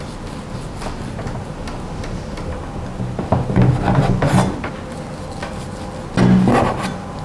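Chinese cleaver sawing through a soft steamed brown-sugar sponge cake, the blade rubbing faintly in a few strokes, then a single sharp knock on the wooden cutting board about six seconds in, the loudest sound.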